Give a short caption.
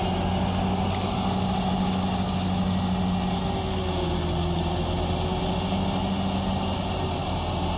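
New Holland self-propelled forage harvester with an IVECO FPT engine running under load, chopping maize for silage: a steady drone that slowly fades as the machine moves away.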